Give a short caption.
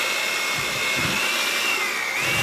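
Electric hand mixer running steadily, its beaters working a thick cream cheese, butter and powdered sugar filling in a bowl. The motor's whine dips in pitch a couple of times.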